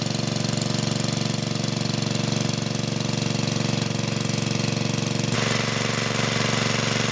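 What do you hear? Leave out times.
A small engine running steadily with a fast knocking beat.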